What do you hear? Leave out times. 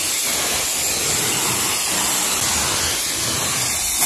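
Carpet-cleaning extraction wand working over carpet: a steady rushing hiss of spray and vacuum suction.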